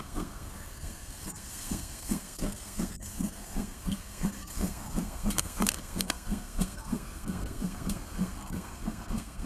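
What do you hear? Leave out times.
Pannier tank steam locomotive L150 working a train past at close range.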